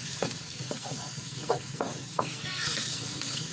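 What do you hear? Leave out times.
Wooden spatula stirring and scraping sliced fish cake and vegetables around a metal wok.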